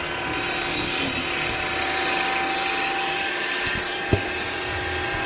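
Table saw running with a steady whine as its blade cuts through rigid foam insulation board, with a single short knock a little past halfway.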